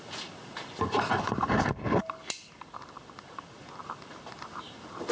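Handling noise as the camera is picked up: about a second of rubbing and clatter, then one sharp click, followed by a few faint clicks.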